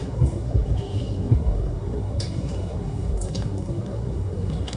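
Serrated bread knife slicing through a ripe mango, with a few short sharp ticks, over a steady low hum.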